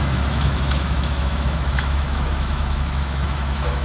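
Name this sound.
model truck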